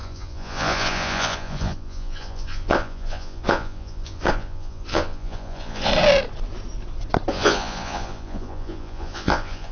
Sound effects > Objects / House appliances
Sound of chopping on cutting board and moving chopped items aside at the end.
soundeffect, soundscape, effect